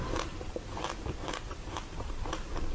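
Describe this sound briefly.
Frozen passion fruit pulp, seeds and all, being bitten and chewed close to a clip-on microphone: a dense, unbroken run of crisp ice cracks and crunches.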